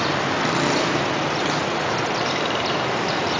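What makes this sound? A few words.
traffic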